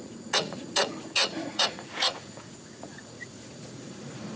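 Ratcheting nut driver clicking as it turns a bolt out of a snowblower engine's sheet-metal shroud. There are six sharp clicks about half a second apart, and they stop about two and a half seconds in.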